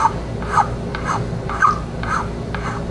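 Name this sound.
file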